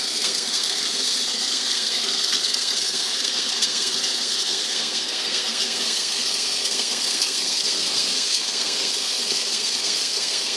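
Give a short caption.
Motor-driven maize sheller running steadily, shelling corn cobs that are fed in by hand.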